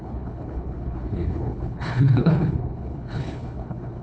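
A man's short voiced sound about two seconds in, a gasp- or laugh-like vocal burst, followed by a breathy exhale about a second later.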